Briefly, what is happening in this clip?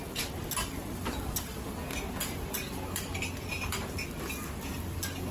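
Metal spatula clinking and scraping on a flat-top griddle as roti canai are flipped: a string of irregular sharp clinks over a steady frying sizzle.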